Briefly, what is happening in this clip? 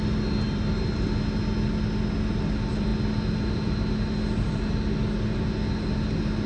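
In-flight cabin noise of a Boeing 717-200: the steady roar and drone of its rear-mounted Rolls-Royce BR715 turbofans and airflow.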